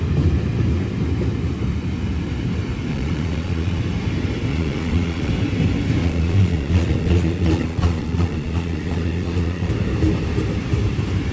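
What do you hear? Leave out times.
Wagons of a long freight train rolling past: a steady rumble of steel wheels on rails.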